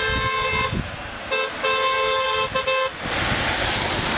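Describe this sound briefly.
Two-tone car horn of the lead SUV in a bike race.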